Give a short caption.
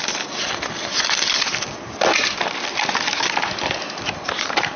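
Paper and cardboard packaging rustling and crinkling in irregular bursts as hands unfold and leaf through printed paper inserts.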